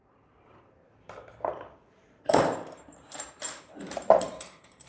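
Small hard plastic kit parts being handled and set down on a tabletop: a few soft knocks, then a run of sharp clicks and clatter over the last two or three seconds.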